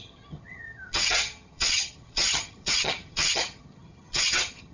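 Tangfolio 1911 CO2 blowback air pistol firing a rapid string of about six or seven sharp shots, roughly one every half second, starting about a second in, with a short gap before the last ones.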